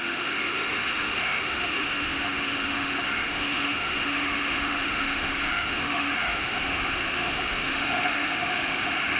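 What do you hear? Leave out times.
Jet ski engine running at speed.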